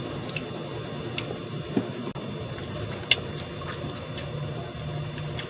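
Eating sounds: small mouth and utensil clicks and smacks at irregular intervals, with one sharper click about three seconds in, over a steady low background hum.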